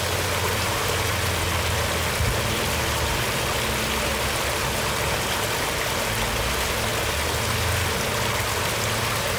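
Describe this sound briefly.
Small garden-pond waterfall splashing steadily over rocks into the pond.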